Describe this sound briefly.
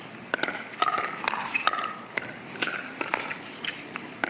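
A long pickleball rally: paddles striking the hard plastic ball in a quick, irregular run of pops, with players' footwork on the court between hits.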